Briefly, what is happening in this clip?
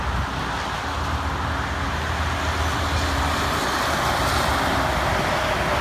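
Semi truck pulling a loaded scrap trailer drives past along the highway, its engine hum and tyre noise over steady traffic and growing slowly louder.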